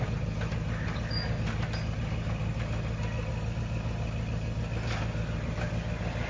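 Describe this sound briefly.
Pickup truck engine idling steadily, just cold-started in sub-freezing weather, while an electric garage door opener raises the door.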